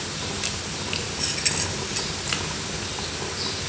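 A handful of light, sharp clinks and taps of kitchen utensils and dishes being handled, spread irregularly over a steady faint hiss.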